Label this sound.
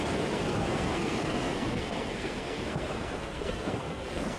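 surf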